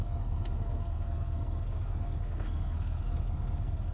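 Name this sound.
diesel train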